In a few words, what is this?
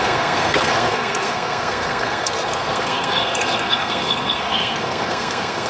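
outdoor ambience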